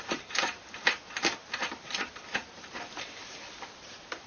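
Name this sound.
screwdriver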